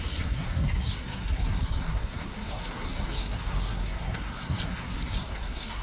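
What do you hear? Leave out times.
Outdoor ambience with wind buffeting the microphone in uneven gusts, under a scatter of faint, short high chirps from small birds.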